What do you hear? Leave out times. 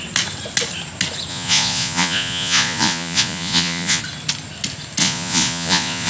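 A wooden pestle pounding red chillies and garlic in a wooden mortar.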